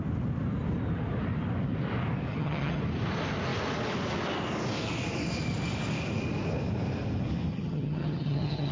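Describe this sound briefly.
A-10 Thunderbolt II's twin TF34 turbofan engines running in flight: a steady rumble with a thin high whine that slowly rises in pitch.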